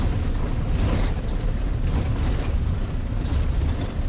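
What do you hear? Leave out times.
Cabin noise of a vehicle driving over a rough dirt track: a steady low rumble of engine and road, with irregular rattles and knocks from the jolting bodywork.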